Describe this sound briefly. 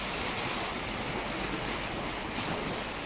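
Surf washing on a shore.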